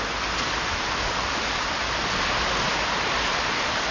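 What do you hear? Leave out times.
Small waves washing steadily onto a sandy shore in shallow water, with a low wind rumble on the microphone.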